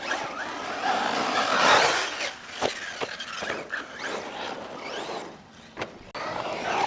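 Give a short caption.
RC cars' electric motors whining up and down in pitch with the throttle, tyres scrabbling and spraying over loose dirt.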